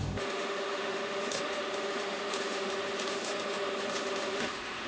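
Small clicks and scrapes of a screwdriver and wires being worked at a wall switch board's terminals, with a sharper click about one and a half seconds in, over a steady hum.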